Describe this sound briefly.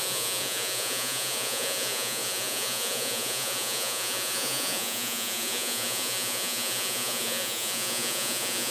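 Parrot AR.Drone quadcopter in flight, fitted with its indoor hull: its four motors and propellers make a steady, high-pitched whir.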